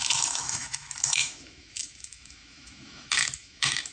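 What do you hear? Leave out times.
M&M's candy-coated chocolates clicking and clattering as they are picked by hand out of a bowl and dropped into small plastic cups.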